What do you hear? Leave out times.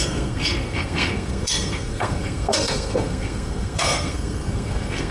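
A handful of short, sharp clicks and rustles.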